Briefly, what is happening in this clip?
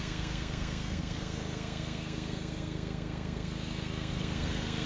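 Gas-engine pressure washer running steadily.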